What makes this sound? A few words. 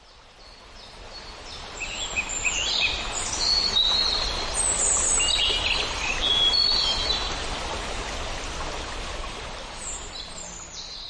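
birds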